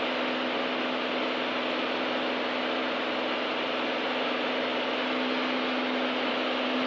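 Beechcraft A36 Bonanza's piston engine and propeller running steadily at full takeoff power in the climb, a constant hum over a rushing noise.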